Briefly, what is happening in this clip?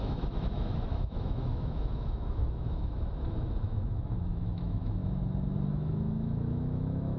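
BMW F90 M5's twin-turbo V8 running hard at track speed.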